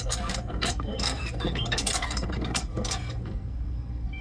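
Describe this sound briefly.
Irregular small clicks and clinks as a wooden model plow frame is handled and hooked onto a model tractor's spring-loaded metal hitch.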